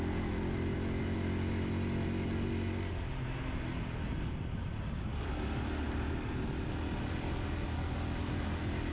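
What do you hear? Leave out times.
Honda Super Cub C125's air-cooled single-cylinder 125 cc four-stroke engine and exhaust running steadily while riding, its note shifting a few times.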